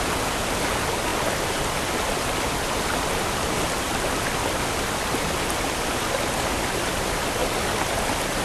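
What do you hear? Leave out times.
Steady rushing noise, even and unchanging, with no separate sounds standing out of it.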